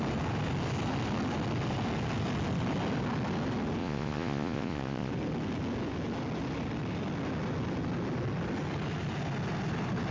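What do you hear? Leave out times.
Jet airliner engines running at high power: a loud, steady rush of noise with no breaks.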